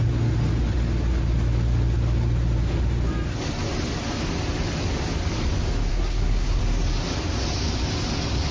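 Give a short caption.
High-speed passenger boat under way: a steady low engine drone mixed with rushing wind and water noise.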